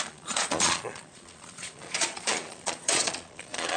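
Steel tool box drawers being pushed shut and pulled open: a series of sharp metal clacks and knocks.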